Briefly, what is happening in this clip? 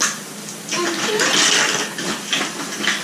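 Hollow plastic Easter eggs clicking and clattering against each other and the box as hands rummage through them. The knocks are irregular.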